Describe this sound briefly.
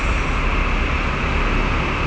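Steady street traffic noise: double-decker buses and cars running close by, with a continuous low rumble.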